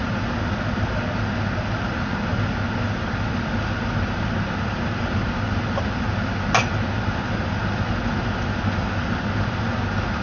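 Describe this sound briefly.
Egg-soaked bread frying in a pan: a steady sizzle over a low hum.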